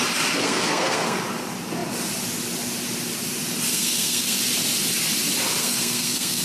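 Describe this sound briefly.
Motorcycle tire being levered off a spoked wheel rim on a tire-changing machine.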